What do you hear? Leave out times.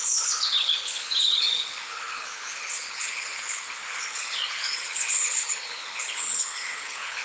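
Birds chirping and singing: many short, high calls and quick whistled glides, scattered throughout, over a faint steady hiss.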